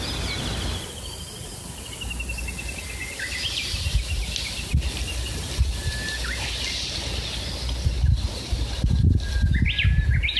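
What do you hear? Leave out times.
Birds singing and calling outdoors.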